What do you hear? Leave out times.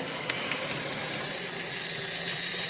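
HO-scale model train running along the track: a steady rushing, rattling hiss of its wheels on the rails.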